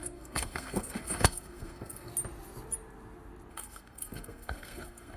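A puppy tearing and chewing at a cardboard beer case: irregular crackling, ripping and rattling clicks, loudest in a cluster of sharp snaps around a second or two in.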